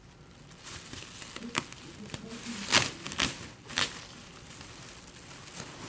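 Thin plastic shopping bag rustling and crinkling as hands rummage in it, with several sharper crackles, the loudest about three seconds in.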